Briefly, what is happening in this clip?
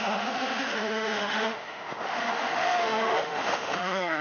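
World Rally Car engines, 1.6-litre turbocharged four-cylinders, revving hard as the cars approach and pass on a gravel stage. The pitch keeps climbing and dropping with each gear change and lift, with brief dips in loudness.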